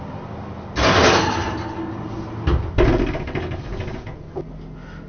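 A heavy enamelled cast-iron casserole pot going into an electric oven: a scraping rush about half a second in, then a knock and a louder clatter about two and a half seconds in as the pot settles on the shelf and the oven door shuts.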